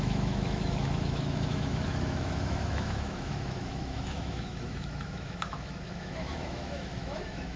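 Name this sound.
car engine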